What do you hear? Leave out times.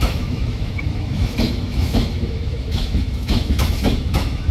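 Stainless-steel passenger coaches of a train rolling past close by: a steady low rumble with the clickety-clack of wheels over the rail joints.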